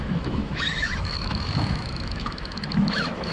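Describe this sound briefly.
Daiwa Certate 4000 spinning reel giving a fast, even, high-pitched clicking in runs broken by short pauses, under load from a hooked mahi-mahi. Wind rumbles on the microphone underneath.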